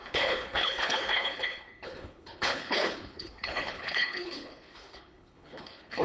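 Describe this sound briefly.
Loaded Olympic barbell with bumper plates clanking on the lifting platform.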